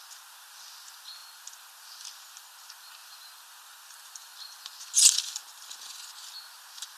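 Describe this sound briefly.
Small birds feeding on a seed tray: scattered sharp ticks and taps of beaks and feet on seeds and the tray.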